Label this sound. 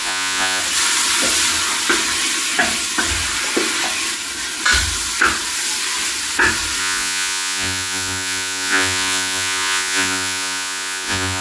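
frying meat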